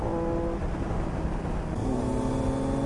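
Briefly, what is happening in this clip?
Motorcycle engine accelerating through the gears.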